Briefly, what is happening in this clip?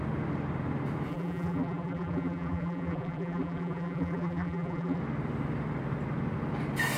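Semi-truck diesel engine running steadily at low revs.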